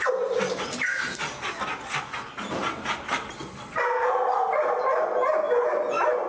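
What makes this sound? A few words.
dog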